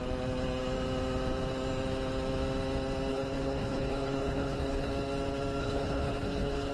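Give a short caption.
Small two-stroke bicycle engine running hard, its pitch climbing slowly as the bike gains speed. Wind rumbles over the microphone.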